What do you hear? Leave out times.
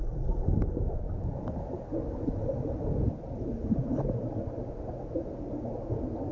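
Underwater ambience picked up by a camera housing in a deep diving pool: a steady low rumble and gurgling of water.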